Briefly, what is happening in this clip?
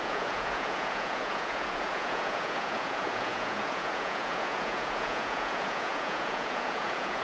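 Shallow mountain stream rushing over rocks in riffles: a steady, even rush of water.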